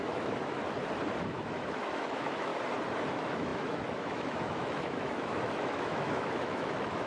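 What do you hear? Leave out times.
Turbulent mountain river rapids rushing steadily.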